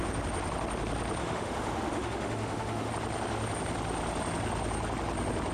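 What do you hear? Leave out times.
AgustaWestland AW139 helicopter's rotor and twin turboshaft engines.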